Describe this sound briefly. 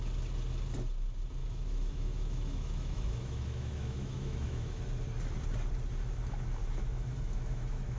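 4x4 engine running steadily, with tyres rolling over a wet, muddy lane.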